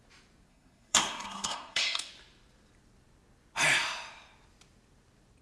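A man's loud breathy exhalations: a satisfied 'ahh' after a swallow of wine about half a second in, a shorter one just after, and a longer sighing 'aiya' about three and a half seconds in.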